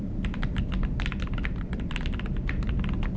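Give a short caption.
Continuous fast typing on an OwLab Voice 65 gasket-mount mechanical keyboard with lubed ZealPC Tealios V2 linear switches, a PE plate, plate and case foam, and GMK keycaps: a dense, even run of keystrokes.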